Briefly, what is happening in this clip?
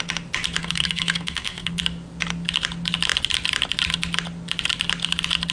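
Fast continuous typing on a Tofu60 mechanical keyboard with stock Cotton Candy switches, a polycarbonate plate and GMK keycaps, modded with o-rings, tape and a silicone dampener. It is a dense patter of key clacks, broken by a few short pauses.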